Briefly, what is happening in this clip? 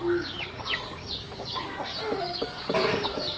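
A group of ducklings peeping continuously, many short high calls sliding down in pitch and overlapping one another.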